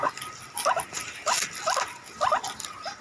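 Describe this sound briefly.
Guinea pigs chewing fresh grass stems and leaves: a quick, irregular run of short crunches.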